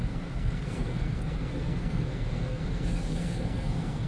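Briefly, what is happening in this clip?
Steady low rumble heard from inside a car's cabin, growing slowly louder, with a faint steady hum over it.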